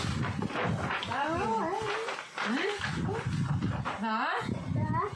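Speech: voices reading a story aloud in turn.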